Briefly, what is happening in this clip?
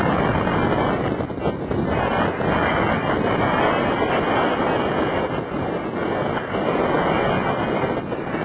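Strong gusting wind buffeting the microphone, from straight-line winds ahead of a dust storm, rising and falling in loudness throughout.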